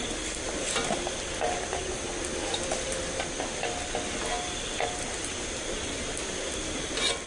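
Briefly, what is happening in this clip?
Stirring in a cooking pot with small clinks of a utensil over a steady hiss.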